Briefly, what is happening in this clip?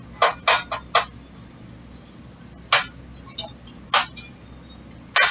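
A metal utensil clicking and clinking against a cooking pan as ground beef is stirred: about a dozen short, sharp clicks at irregular intervals.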